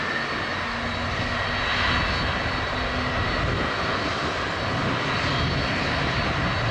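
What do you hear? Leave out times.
Embraer E170 regional jet's twin turbofan engines spooling up to takeoff thrust.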